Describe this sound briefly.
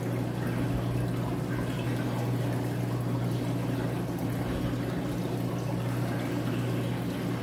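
Reef aquarium frag system's water circulation: water steadily running and pouring over a constant low pump hum.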